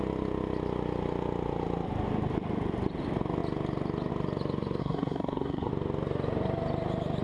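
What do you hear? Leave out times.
Go-kart engine running hard, heard from on board, its pitch rising and falling as the kart accelerates out of and eases into corners.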